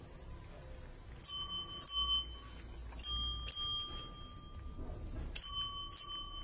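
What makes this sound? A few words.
bell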